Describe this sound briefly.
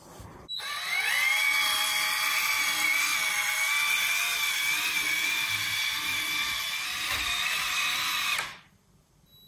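Small Circuitcube electric drive motor and gearing of a LEGO shunter locomotive whining as it runs along the track.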